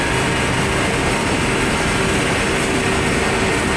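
Steady factory background noise: a constant machinery hum with a faint steady tone, with no distinct knocks or clicks.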